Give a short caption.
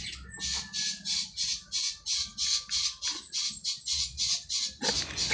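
Rapid, regular chirping from a small creature.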